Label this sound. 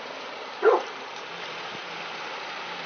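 dog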